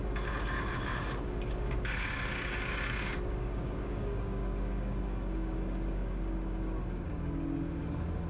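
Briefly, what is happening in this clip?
Minneapolis Moline A4T 1600 tractor engine running steadily while the transmission is worked.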